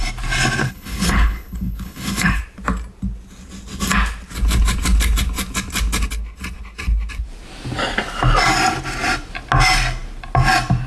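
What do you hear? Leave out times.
Chef's knife julienning carrots on a bamboo cutting board.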